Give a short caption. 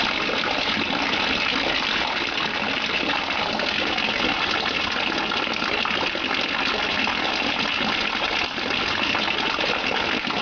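A thin stream of water falling steadily into a koi pond, a constant splashing gush.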